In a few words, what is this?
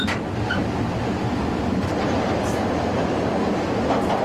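train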